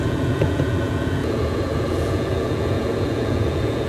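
Steady low mechanical rumble, even throughout.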